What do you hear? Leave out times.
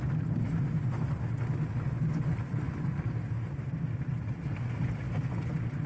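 Car driving on a wet road, heard from inside the cabin: a steady low engine and tyre rumble, with a few faint ticks.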